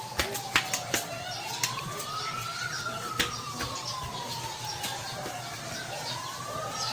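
Emergency-vehicle siren in a slow wail, its pitch sliding down and back up about every four and a half seconds, faint under scattered sharp clicks.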